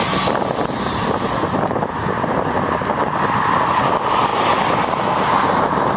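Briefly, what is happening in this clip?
ShinMaywa US-2 flying boat's four turboprop engines running at high power on its run across the water, heard from a distance as a steady rushing drone with wind noise on the microphone.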